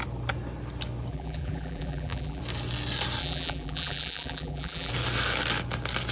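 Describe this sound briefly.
Clear plastic transfer sheets being peeled off hot-foiled cardstock.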